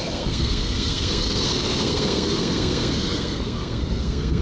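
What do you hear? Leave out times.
Rough sea waves surging and breaking over a promenade sea wall, with wind buffeting the microphone.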